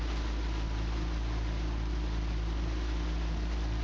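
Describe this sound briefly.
Small outboard motor running steadily at low speed.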